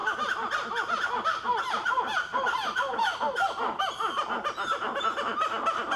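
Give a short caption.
Black-fronted titi monkeys calling loudly.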